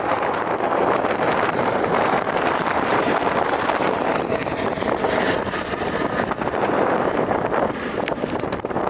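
Boeing 777 airliner's twin jet engines at takeoff power as it climbs out overhead: a steady, broad rush of jet noise.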